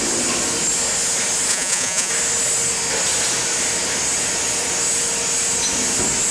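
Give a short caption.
Sheet-metal workshop machinery running, the press brakes used to bend steel sheet among it: a loud, steady hiss with a constant hum underneath.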